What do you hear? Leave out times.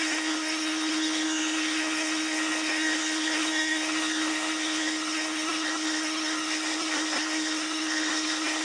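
Homemade bee vacuum running steadily, a constant motor hum over rushing air, drawing honey bees off the comb through its smooth hose. The suction is set as soft as it will go.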